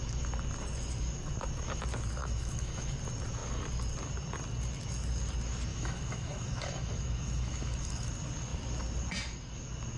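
Propane-fired metal-melting furnace burning with a steady low roar, while molten copper is poured into an ingot mould with scattered small crackles and ticks. Near the end there is a single sharp metal clank.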